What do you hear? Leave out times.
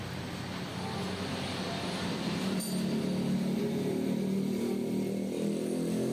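Electric motor and gearbox of a Fly-Speed tyre changer running with a steady hum while mounting a tyre.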